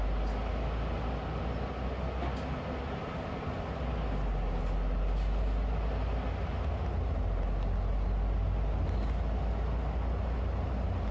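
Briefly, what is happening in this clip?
Inside a Neobus Mega BRT bus under way.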